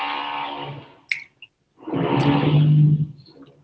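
A person's voice making two long, drawn-out sounds, each held for over a second, with a sharp click between them.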